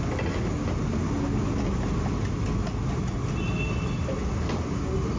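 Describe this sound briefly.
Beaten eggs poured into a large pan of hot butter and sizzling over a gas burner, under a steady low rumble.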